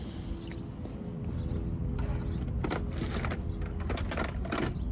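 Doona car seat-stroller being folded: its wheeled leg frame slides up under the seat, with several sharp clicks in the second half as the frame locks into car-seat position.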